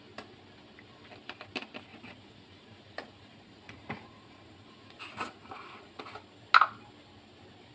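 Scattered light clicks and taps of kitchen utensils being handled: a small plastic measuring spoon against a steel mesh sieve and plastic jars being picked up and set down. A louder clack comes near the end.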